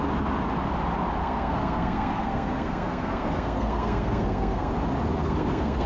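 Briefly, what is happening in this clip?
Road traffic: a steady wash of vehicles passing, swelling and easing with a low rumble.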